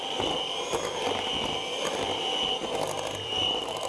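Electric hand mixer running steadily, its twin beaters whirring through thick cake batter to break up the last flour lumps. A steady high motor whine, wavering slightly, sits over a low hum.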